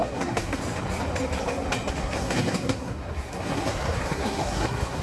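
Train running on the rails: a steady rumble with irregular clacking from the wheels.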